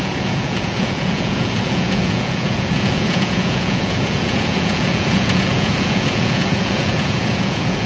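Hyundai Grand i10's freshly overhauled 1.2 Kappa VTVT four-cylinder petrol engine pulling under acceleration at about 3000 rpm, mixed with steady tyre and wind noise, heard inside the car's cabin. The sound holds steady with no knocks or misses.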